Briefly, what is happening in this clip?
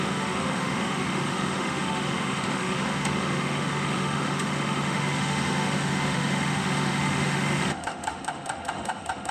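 Doosan tracked excavator's diesel engine running steadily.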